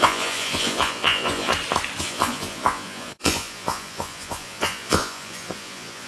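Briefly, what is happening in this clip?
Chicken being chopped with a cleaver on a wooden log chopping block.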